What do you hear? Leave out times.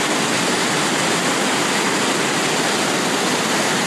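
River water rushing over rocks in whitewater rapids below a waterfall: a steady, full rushing noise.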